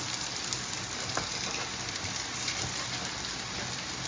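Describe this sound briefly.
Kimchi pancake shallow-frying in plenty of hot oil in a pan: a steady crackling sizzle while the first side crisps. A few faint clicks come from a plastic spatula nudging the pancake against the pan.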